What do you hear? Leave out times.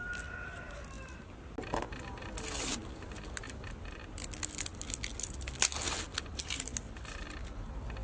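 Dry onion skin crackling and tearing as it is peeled off and scraped with a knife, in short bursts of strokes.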